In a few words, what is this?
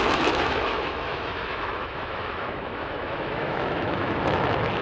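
jet aircraft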